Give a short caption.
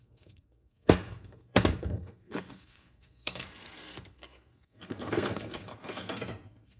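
Sharp metal taps and knocks of hand tools and a pin punch being worked and set down on a steel workbench, a few of them loud.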